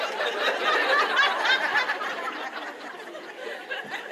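A church congregation laughing and chuckling at a joke, many voices at once. It is loudest a second or two in and then dies away.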